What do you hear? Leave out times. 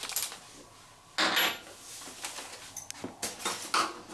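Handling clatter of a wrench and transport bolts at the back of a washing machine: scattered knocks and metal clinks.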